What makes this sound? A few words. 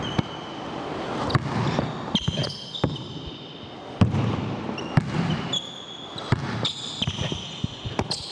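basketball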